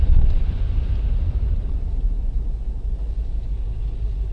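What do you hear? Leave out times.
Steady low rumble of a car's engine and tyres on a wet road, heard from inside the car.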